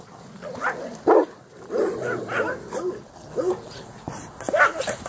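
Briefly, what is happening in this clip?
Several dogs barking at play.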